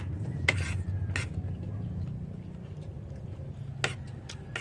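Spoons and forks clinking against metal plates during a meal: a handful of sharp clinks, over a steady low hum.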